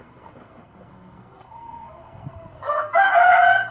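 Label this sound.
rooster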